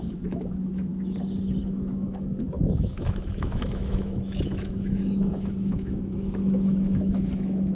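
Wind on the microphone and choppy water against a bass boat's hull, under a steady low hum. A few light clicks and knocks come from gear on the deck.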